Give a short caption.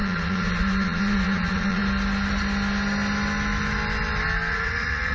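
Suzuki GSX-R sport bike's inline-four engine running at highway speed, heard from a camera mounted on its fairing. The engine note climbs slowly and steadily.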